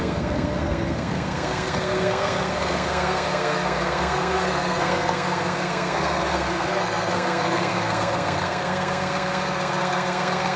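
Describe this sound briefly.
XK X380 quadcopter's motors and propellers whirring steadily in flight, heard from its own onboard camera, the pitch shifting up and down a little as the motor speeds change.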